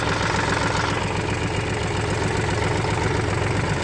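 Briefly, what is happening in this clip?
Farm tractor's diesel engine running steadily as the tractor is driven, with a rapid, even firing beat and a low hum.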